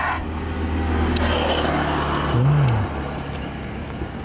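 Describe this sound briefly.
A motor vehicle passing on the road.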